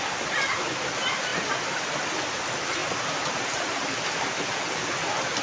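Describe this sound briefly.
Steady heavy rain pattering on standing floodwater and foliage.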